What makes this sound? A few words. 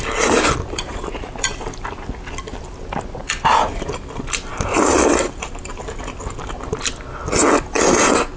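noodle slurping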